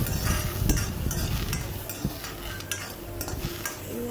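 Soaked peanuts being dry-roasted in a steel kadai and turned with a spatula: repeated scraping and rattling of the nuts against the pan over a low sizzle as their water cooks off.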